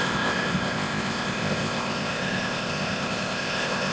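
Commercial immersion blender motor running steadily with its shaft in a pot of thick puréed soup, a constant hum and whine.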